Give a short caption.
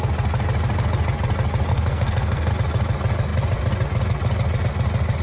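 1947 Harley-Davidson Knucklehead's V-twin engine idling steadily, a loud, even low-pitched beat from its exhaust.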